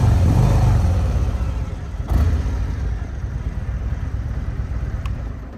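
Harley-Davidson Ultra Limited's Milwaukee-Eight V-twin engine running, revved at the start and again about two seconds in, each time dropping back toward idle.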